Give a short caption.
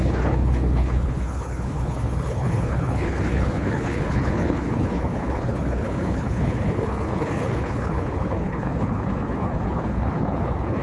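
Riding a motorcycle along a busy road: steady engine, road and traffic noise with wind rushing over the microphone.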